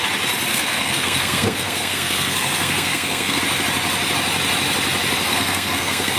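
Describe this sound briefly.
Bandsaw sawmill running steadily as its blade cuts through an acacia log.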